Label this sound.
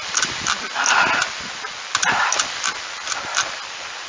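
clicks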